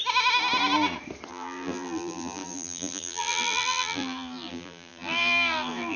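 Cattle mooing: three long, wavering calls, about a second apart from one another, the last one rising and then falling in pitch.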